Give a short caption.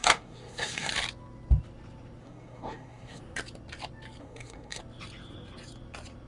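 Large oracle-card deck being shuffled by hand.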